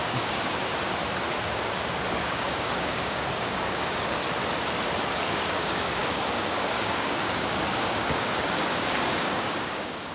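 Steady rush of water running over rocks in a shallow mountain stream, fading out about ten seconds in.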